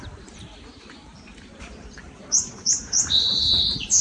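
A bird calling: three quick high chirps about two and a half seconds in, then one held high note near the end, over a low steady rumble.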